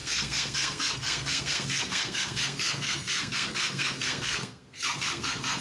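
Hand squeeze-bulb atomizer spraying aftershave onto the face in quick, even hissing puffs, about five a second. The puffs pause briefly about four and a half seconds in, then start again.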